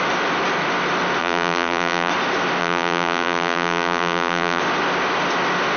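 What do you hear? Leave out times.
Old Meadows circular sawmill running with a steady engine drone and blade hum.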